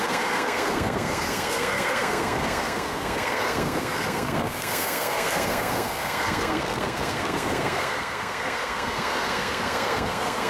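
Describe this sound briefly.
Intermodal container freight train, hauled by an SNCF BB 26000 electric locomotive, rolling past close by on a tight curve. The wheels squeal against the rails as the curve forces them round, with steady clicking of wheels over rail joints.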